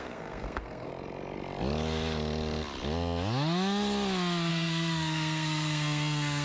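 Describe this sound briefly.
Stihl two-stroke chainsaw cutting through oak at full throttle in two long cuts, dropping back to idle between them.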